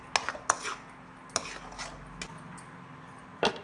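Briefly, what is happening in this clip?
Perforated steel spatula scraping and clinking against a kadhai while stirring a thick tomato-chilli masala as it fries, in short, irregular strokes.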